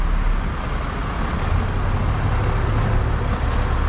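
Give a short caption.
A tow truck's engine running while the truck rolls along slowly, with steady low engine drone and road noise heard from inside the cab.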